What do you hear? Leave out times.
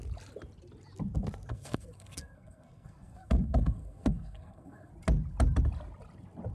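Canoe paddling.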